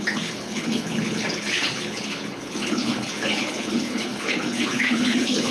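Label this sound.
water tap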